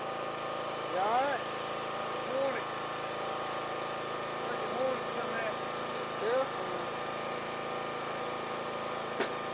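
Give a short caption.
A small petrol engine running steadily at an even speed, its held tones unchanged throughout, with short rising and falling pitched sounds scattered over it.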